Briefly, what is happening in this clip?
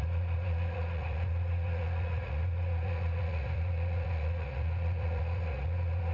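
Komatsu PC300 excavator's diesel engine running, heard from inside the cab.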